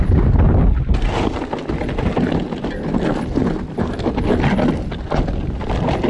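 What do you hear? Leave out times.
Mountain bike riding down a rocky, stony trail: a continuous clatter of tyres over stones, with many knocks and rattles from the bike.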